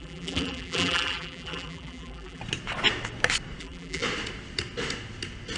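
Meat cleaver chopping at a whole pig's carcass on a stainless steel table. The chopping comes as a run of sharp knocks, the loudest about three seconds in, after a softer swell about a second in.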